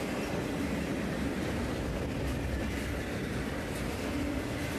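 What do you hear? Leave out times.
Freight train's cars, flatcars and autoracks, rolling past at close range: a steady rumble and rattle of steel wheels on rail, with a faint thin wheel squeal and brief sharp clanks now and then.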